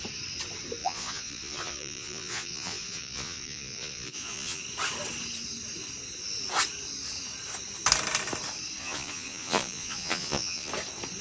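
Crickets chirping faintly in the night, with a few soft clicks and knocks of camping gear being handled.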